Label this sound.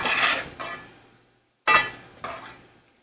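pots and pans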